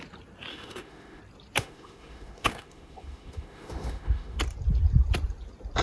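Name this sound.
footsteps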